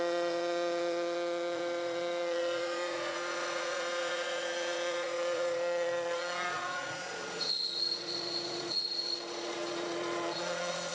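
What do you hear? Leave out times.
CNC-retrofitted drill-mill milling a metal plate with an end mill: a steady machine whine of several held tones from the spindle and axis drives. The pitches step to new values as the feed changes.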